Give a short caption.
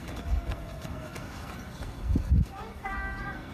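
Dirt bike engines on a steep rocky hill climb, heard from a distance, revving up and down unevenly as the riders fight for grip.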